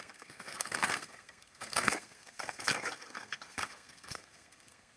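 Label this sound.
bamboo cage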